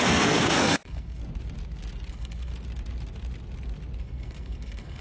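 Loud rush of wind and floodwater on the microphone that cuts off abruptly about a second in. It gives way to the quieter, steady low rumble inside a car's cabin.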